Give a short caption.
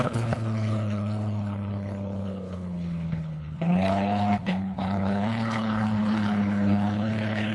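Rally car engine at steady revs, growing louder as the car approaches.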